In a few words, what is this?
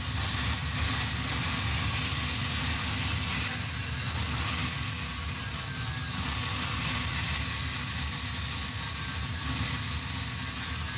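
angle grinder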